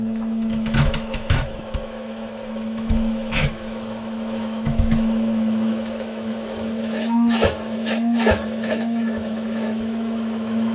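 Immersion blender motor running steadily as it whips egg yolk, lemon juice and salt into hollandaise sauce, with a few short knocks and two brief dips in the motor note.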